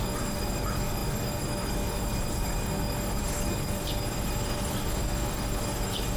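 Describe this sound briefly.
Steady low electrical hum with faint high steady whine tones, the noise floor of a computer recording setup, with a scattering of faint light clicks.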